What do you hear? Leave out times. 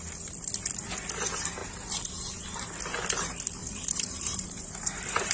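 Small toy RC tractor and trailer wheels rolling and splashing through shallow muddy water, as an irregular patter of small splashes and ticks.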